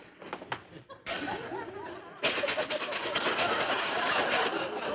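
A vacuum cleaner motor switched on about two and a half seconds in, running with a steady rushing noise. It is working as a blower through its hose to carry the broiler's smell out to the yard.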